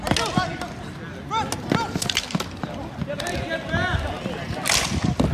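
Ball hockey sticks cracking against the ball and the sport-court tiles during play: a series of sharp smacks, the loudest about four and a half seconds in.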